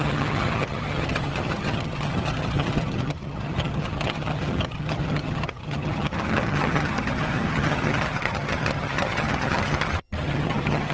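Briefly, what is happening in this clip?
Heavy thunderstorm rain with thunder rumbling.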